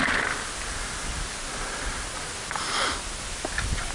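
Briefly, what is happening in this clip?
Knobby tyres of a KMX Cobra pedal trike rolling over dry leaf litter and twigs on a dirt path: scattered crackles and clicks over a low rumble.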